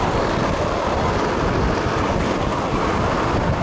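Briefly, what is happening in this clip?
Board wheels rolling fast down an asphalt road: a loud, steady rolling rumble.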